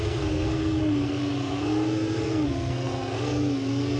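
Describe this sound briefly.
A 6-inch FPV quadcopter's Konasty 1739KV brushless motors and Azure 6145 props whine as heard from the onboard camera. The pitch rises and falls constantly with the throttle, over a low rumble of wind on the microphone.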